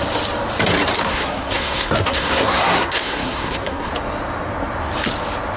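Steel trowel scraping through and slapping down wet Portland cement mortar on a concrete slab: a few separate scrapes and knocks, spaced out, over a steady background noise.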